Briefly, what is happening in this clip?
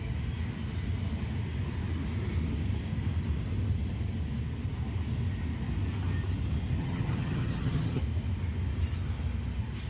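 Open-top gondola freight cars rolling past close by, a steady rumble of steel wheels on the rails. Brief high wheel squeals come several times.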